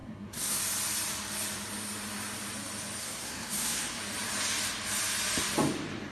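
Steady loud hiss like blowing air, starting about half a second in and fading out near the end, over a low steady machine hum.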